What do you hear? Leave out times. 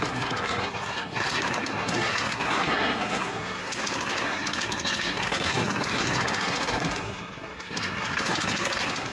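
Polygon Siskiu N9 mountain bike riding down a dirt flow trail: tyres rumbling over the dirt, with a constant clatter of chain and frame knocks over the bumps and wind rushing past the microphone.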